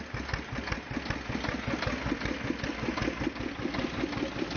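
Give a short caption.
Engine of a small homemade tractor idling steadily, with an even, rapid knock of firing strokes.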